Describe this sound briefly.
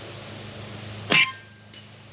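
A single shot from an AGT Vulcan 3 .25-calibre PCP air rifle with a shrouded barrel, firing a slug.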